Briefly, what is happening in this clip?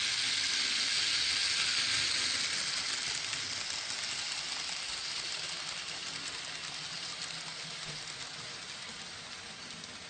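Märklin H0 model trains running on metal M track, a steady rush of wheel and motor noise.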